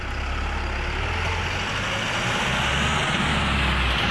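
Boeing 777-300ER's GE90 turbofan engines running as the airliner rolls along the ground, a steady jet rush with a low hum that grows steadily louder.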